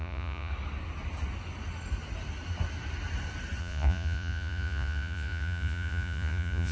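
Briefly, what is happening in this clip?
JR East E233-series Keiyo Line electric train pulling out of the station under a steady low rumble.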